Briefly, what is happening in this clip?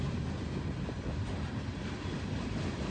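Freight train's boxcars and tank cars rolling steadily past at close range, their steel wheels clicking over the rail joints.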